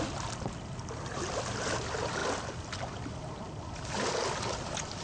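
Cast net being hauled back in by its hand line through shallow lake water: water swishing, sloshing and dripping. The sound swells loudest about three and a half seconds in.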